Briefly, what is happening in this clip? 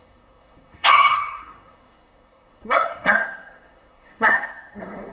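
Bichon Frise puppy barking: four sharp barks.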